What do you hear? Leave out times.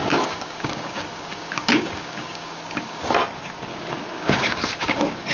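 LOZ iBlock plastic micro building blocks handled by hand: scattered small clicks and taps as the Pikachu figure is pressed onto its plastic base plate and set down on a wooden table.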